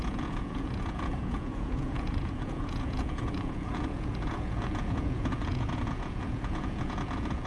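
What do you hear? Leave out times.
Steady wind rumble on an action camera's microphone as the bicycle rides along, surging in places.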